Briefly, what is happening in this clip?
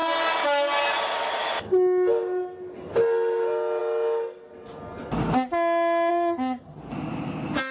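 Two-tone train horns, mostly from High Speed Train (InterCity 125) power cars, sounded in many short blasts at two alternating pitches, each clip cutting abruptly into the next.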